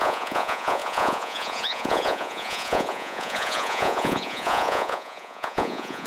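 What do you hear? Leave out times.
Aerial firework shells going off in a rapid barrage: dense, overlapping bangs and crackling, with many short, high squealing whistles mixed in.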